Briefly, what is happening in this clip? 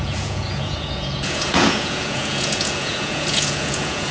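Grated cheese tipped onto ham in a non-stick frying pan and stirred with a silicone spatula: soft scraping and rustling.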